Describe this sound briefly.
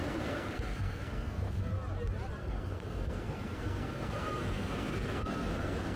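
Small waves breaking and washing up the sand in a steady wash of surf, with wind rumbling on the microphone. Distant voices of people on the beach are mixed in.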